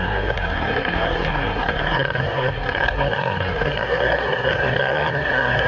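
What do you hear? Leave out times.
Beta 300RR two-stroke enduro motorcycle engine running close up, its pitch rising and falling again and again as the throttle is opened and closed while the bike is ridden.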